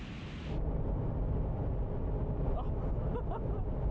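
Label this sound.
car engine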